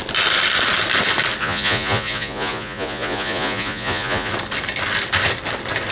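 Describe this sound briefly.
Cap'n Crunch cereal being poured from its plastic liner bag into a bowl.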